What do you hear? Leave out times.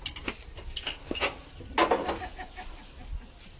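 Hand tools clinking and knocking against the metal parts of a tractor's rear hydraulic lift linkage: a string of irregular sharp clanks and taps.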